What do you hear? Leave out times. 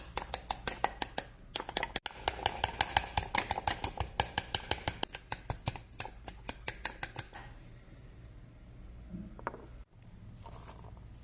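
Rapid, even tapping on the back of a green pomegranate section's rind, knocking the seeds loose so they drop into a glass bowl.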